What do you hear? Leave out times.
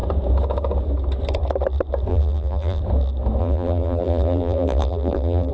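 Mountain bike ridden along an asphalt street, heard from an action camera on its handlebars: a steady wind rumble on the microphone with the hum of the tyres on the road and frequent clicks and rattles from the bike.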